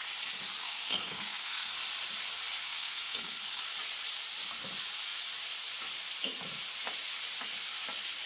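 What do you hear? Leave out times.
Onions, tomatoes and green chillies sizzling steadily in hot oil in a metal pot.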